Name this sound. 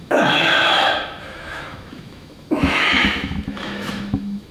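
breathing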